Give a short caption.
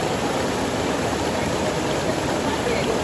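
Waterfall's rushing water, a steady, even rush.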